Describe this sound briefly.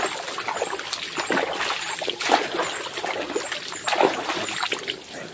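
River water splashing and dripping as a man scoops it over his face and head with his hands.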